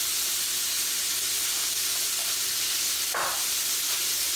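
Raw shrimp sizzling steadily in butter in a stainless steel frying pan, with one sharp knock about three and a half seconds in.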